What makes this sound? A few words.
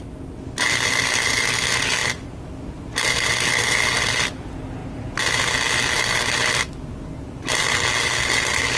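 welder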